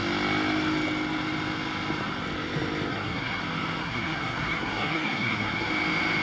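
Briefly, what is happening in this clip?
Onboard sound of a 250 cc supermoto motorcycle's engine being ridden hard around a tight track, its pitch climbing and dropping again and again with throttle and gear changes, over steady wind noise.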